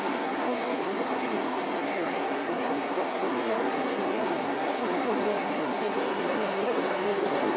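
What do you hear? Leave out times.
Intercity passenger coaches rolling past as the train pulls out of the station: a steady rumble of wheels on rail.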